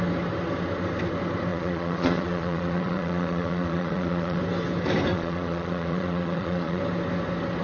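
Vehicle engine idling with a steady hum, with a couple of brief knocks about two and five seconds in.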